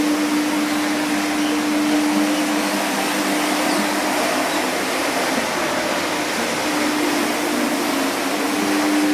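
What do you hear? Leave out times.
Single-disc rotary scrubber running steadily, its brush scrubbing shampoo foam into a rug. A motor hum fades in and out over the steady whir.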